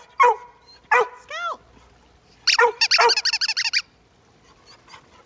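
German shorthaired pointer barking and yelping: three sharp barks in the first second or so, then a short rising-and-falling whine, then a fast run of high yips lasting about a second near the middle.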